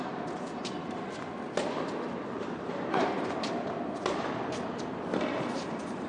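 Tennis rally: the ball pops sharply off the rackets and the hard court every second or so, with the loudest hits about one and a half seconds in and again midway, over the steady hum of an indoor arena.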